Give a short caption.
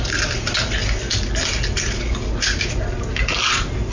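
Nerds candy rattling in its small cardboard box as the box is opened, shaken and tipped up to pour the candy into the mouth: an irregular series of small clicks and rattles.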